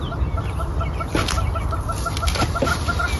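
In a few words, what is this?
animal call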